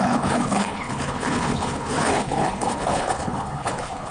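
Utility knife blade slitting the packing tape along a cardboard box's seam: scratchy scraping strokes, with a few sharp clicks.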